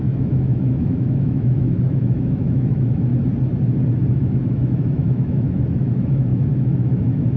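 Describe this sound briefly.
Steady drone of a jet airliner in flight heard from inside the cabin: engine and airflow noise, low and unchanging.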